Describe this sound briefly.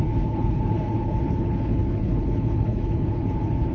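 Steady engine drone and tyre noise of a vehicle cruising at constant speed on paved road, with a thin steady whine above it.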